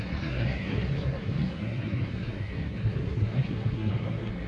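Steady low rumble of a car driving along, engine and tyre noise heard from inside the cabin.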